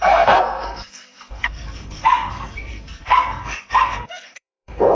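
A small terrier barking: about five short barks at irregular intervals.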